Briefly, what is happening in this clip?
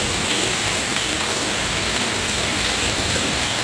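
Heavy rain pouring steadily on trees and foliage, a dense even hiss.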